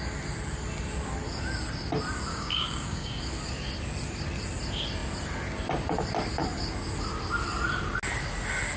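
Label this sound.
birds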